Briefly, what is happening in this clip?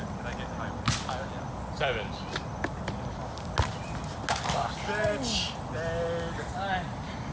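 A volleyball being struck by players' hands and forearms during rallies: about eight sharp smacks, spaced irregularly, over a steady low background hum.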